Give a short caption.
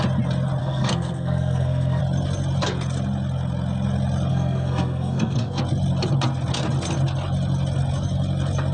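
Caterpillar E70B excavator's diesel engine running steadily under load as the bucket digs wet mud from a pond bank, with scattered short sharp clicks and knocks.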